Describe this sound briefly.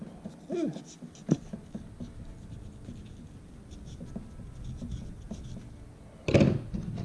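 A boning knife scratching and cutting at the rough, sandpaper-like skin of a dogfish shark as it is worked under the skin behind the gills. Small scratches and handling noise run throughout.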